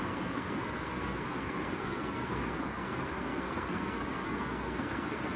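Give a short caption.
A steady, unchanging hum and hiss of background noise, with no distinct events.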